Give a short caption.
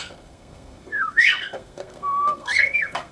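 A cockatiel giving a series of short whistled calls, some sliding up and down and some held briefly on one note, between short bursts of splashing and wing-fluttering as it bathes in a hooded bird bath.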